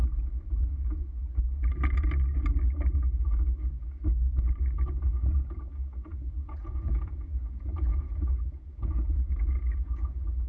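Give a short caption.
Wind buffeting the microphone of a camera on a sailboat under way: a loud, deep rumble that swells and eases, with a few light knocks.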